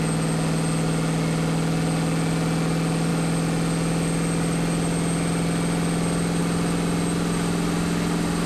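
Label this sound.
car engine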